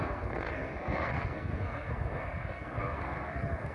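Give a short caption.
Motocross bike engines running and revving on the track, their pitch rising and falling as the riders work the throttle.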